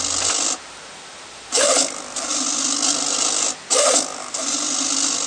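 SG90 micro servo whirring as it swings the arm that drops and lifts a fake spider. It runs in spells: a short, louder whir about one and a half seconds in and again about three and a half seconds in, each followed by a steadier buzz lasting over a second, with a short pause about half a second in.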